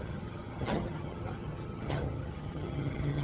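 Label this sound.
background rumble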